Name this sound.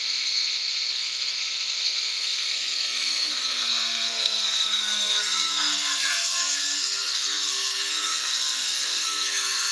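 angle grinder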